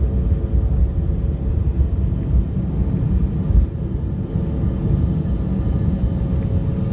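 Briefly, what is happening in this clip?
Embraer 175's twin GE CF34 turbofan engines at takeoff thrust, heard from inside the cabin: a steady engine drone over a heavy rumble from the runway during the takeoff roll.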